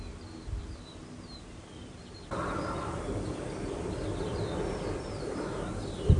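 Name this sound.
birds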